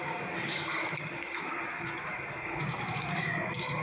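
Soundtrack of an online video clip of a giant elephant shrew playing through the computer: a steady, noisy background with a couple of faint clicks.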